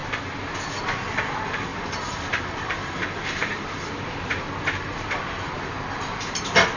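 Steady low background hum with scattered light clicks and clinks of things being handled on a counter, and one sharp knock about six and a half seconds in.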